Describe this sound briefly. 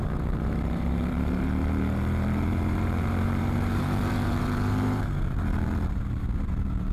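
Harley-Davidson Low Rider ST's Milwaukee-Eight 117 V-twin accelerating hard up through the gears. The engine pitch climbs repeatedly.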